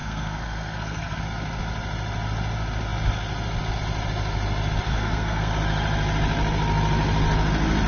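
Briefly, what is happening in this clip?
Kubota MU5002 4WD tractor's diesel engine running steadily under load while pulling a cultivator through dry soil. It grows louder as the tractor passes close.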